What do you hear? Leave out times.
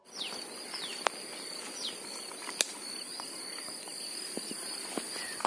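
Insects trilling steadily at a high pitch.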